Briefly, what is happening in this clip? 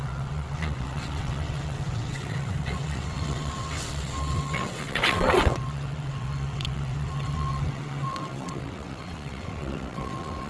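Flatbed tow truck's engine running steadily.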